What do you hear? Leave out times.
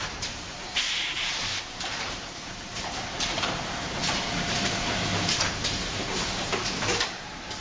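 Automated carton packing line running.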